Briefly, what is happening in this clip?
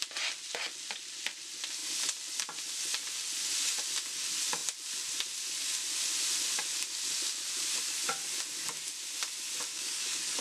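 Freshly added mushrooms and onion sizzling as they fry in a metal pan, stirred with a wooden spoon that scrapes and clicks against the pan many times.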